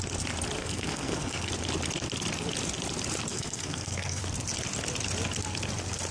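Pet stroller wheels rolling over rough asphalt: a steady low rumble with many small irregular clicks and crackles of grit under the wheels.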